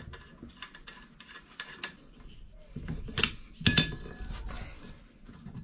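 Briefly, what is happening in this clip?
Bronze and brass parts of a Baby Blake marine toilet clinking and knocking as they are handled and taken apart, with tools striking the metal.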